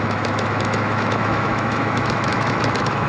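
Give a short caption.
Vehicle engine and road noise heard from inside a moving cab on a gravel farm road, a steady low drone.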